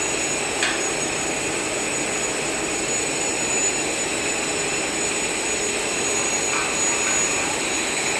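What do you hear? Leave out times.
Stretch film machine running.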